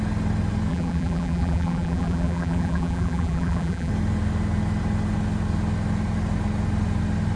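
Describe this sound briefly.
Steady, loud helicopter engine and rotor drone heard from inside the cabin, with a faint constant whine above the low rumble.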